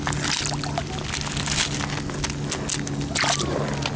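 Small waves lapping over a pebble beach at the water's edge, a run of short irregular splashy hisses, over a faint steady low hum.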